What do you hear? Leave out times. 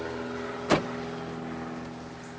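A motor running with a steady hum whose pitch sinks slowly.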